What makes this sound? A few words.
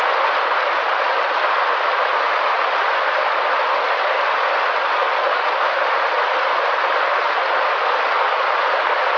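waterfall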